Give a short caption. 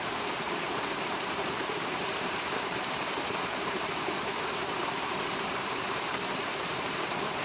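Small waterfall spilling down a rock ledge into a pool: a steady, even rush of falling water.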